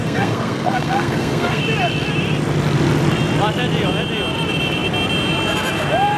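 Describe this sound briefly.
Motorcycle and car engines running alongside, with men shouting and calling out over them.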